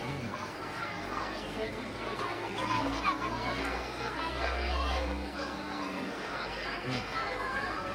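Many children's voices chattering and calling out at once, a continuous hubbub of kids' talk.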